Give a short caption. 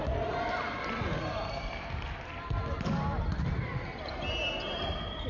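Indoor volleyball play in a large hall: players' voices calling out and chatting, with the ball being struck and bouncing on the hardwood floor.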